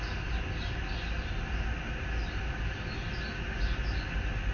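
Outdoor background: a steady low rumble with birds chirping, short high chirps repeating about two or three times a second.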